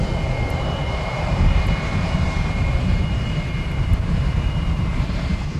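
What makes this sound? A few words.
jet airliner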